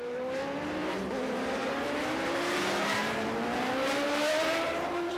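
Racing motorcycle engine accelerating hard, its pitch climbing through the gears with a gear change a little over half a second in, then holding steady near the end.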